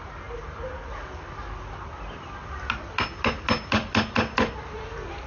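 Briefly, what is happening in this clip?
Hammer striking a wood chisel, cutting into the trunk of a duối (Streblus asper) bonsai to pare down an old pruning scar.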